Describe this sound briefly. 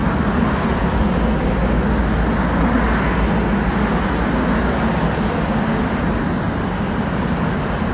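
Steady road traffic noise from cars passing on a multi-lane road.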